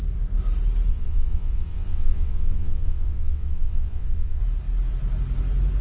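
A car driving, with a steady low rumble of road and engine noise.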